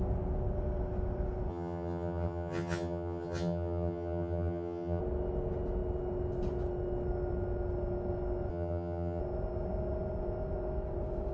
ICE route Frankfurt to Limburg - train drone
ICE train from Frankfurt airport to Limburg, precise location is unknown, +/- 5 km about... drone in train
(Sony PCM D50)